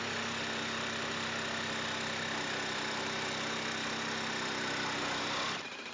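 Older brushed Ryobi cordless jigsaw on orbital setting 1, sawing steadily across a wooden board with a loud, even buzz. About six seconds in, the sound drops and changes as the blade finishes the cut.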